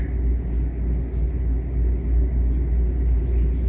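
Steady low background rumble with no other distinct event: a pause between spoken phrases.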